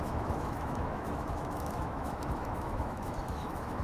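Steady, low rumbling outdoor background noise with no speech, at a moderate level.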